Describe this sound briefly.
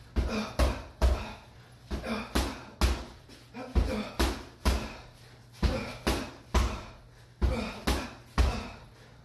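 Boxing gloves punching a hanging heavy bag.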